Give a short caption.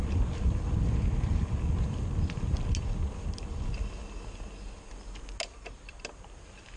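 Wind buffeting the microphone while riding a bicycle.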